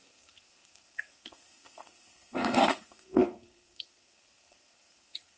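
Mostly quiet, with a short breathy noise from the girl about two seconds in, then a single sharp knock as a mug is grabbed and lifted.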